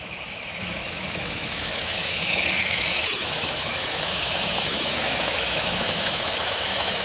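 Bachmann GWR Manor-class OO gauge model locomotive and its coaches running past on model track: a steady whirring rattle of motor and wheels on rails that grows louder as the train comes close, with a couple of sharp clicks.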